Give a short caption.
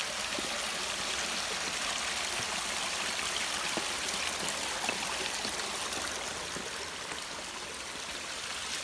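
Small mountain stream running steadily over rocks.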